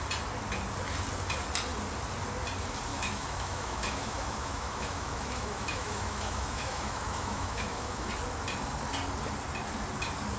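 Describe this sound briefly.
Metal spatulas tapping and scraping on a stainless-steel teppanyaki griddle plate as sliced vegetables are chopped and turned, in irregular clicks over a steady low sizzle.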